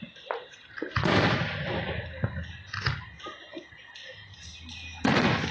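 Aerial firework shells bursting: two loud bangs about four seconds apart, each trailing off, with smaller pops and crackles in between.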